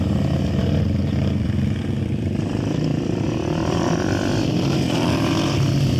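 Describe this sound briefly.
Engines of several small motorcycles running on a practice course, the pitch rising and falling as the riders accelerate and ease off around the cones.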